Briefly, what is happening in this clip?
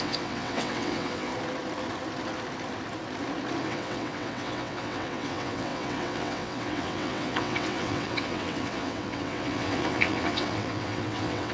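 Aostirmotor S17 electric bike under way: a steady running hum with road noise, broken by scattered sharp clicks and rattles.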